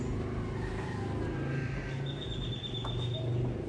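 Steady low hum of an engine or motor running in the background, with a high wavering tone lasting about a second near the middle.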